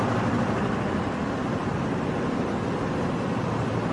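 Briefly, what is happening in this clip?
Filter-cloth production machinery running: a loud, steady mechanical noise with a low hum under it.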